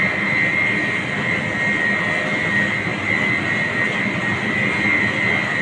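New Makkah MSP 150 screw oil expeller running while pressing mustard seed: a steady mechanical drone with a constant high whine over it.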